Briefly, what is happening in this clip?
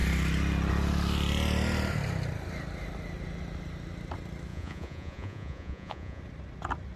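A motor vehicle passing by on the road.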